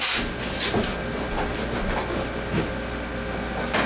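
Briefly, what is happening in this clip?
A handful of short knocks and scrapes of objects being handled and moved.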